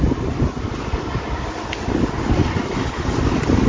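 Wind buffeting the microphone outdoors: an uneven low rumble with a faint steady hiss and no clear event.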